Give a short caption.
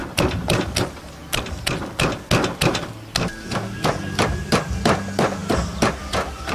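Wooden pestle pounding garlic and chilies in a wooden mortar.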